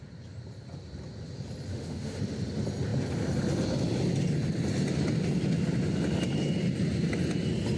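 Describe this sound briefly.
A tram passing by.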